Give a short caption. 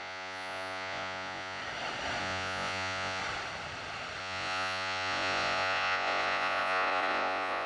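Airbus A321's jet engines during the landing rollout.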